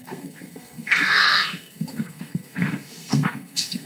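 Marker pen strokes on a whiteboard: one longer scraping stroke about a second in, then several short ones.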